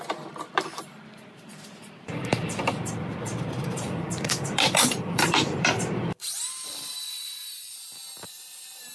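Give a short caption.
Steel tubes, rod and washers clattering and knocking as they are handled and set down on a wooden workbench, in irregular clusters of sharp clicks.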